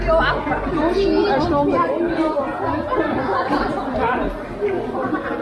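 Chatter of several passersby, with overlapping voices in conversation as people walk by.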